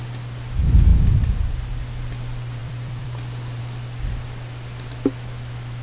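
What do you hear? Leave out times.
A computer mouse clicking a dozen or so times at irregular intervals, over a steady low electrical hum.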